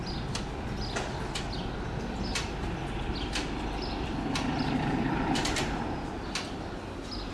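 English Electric CP 1400-class diesel locomotive approaching at low speed, its eight-cylinder diesel engine running with a low, steady sound that swells about four and a half to five and a half seconds in. Sharp clicks come about once a second.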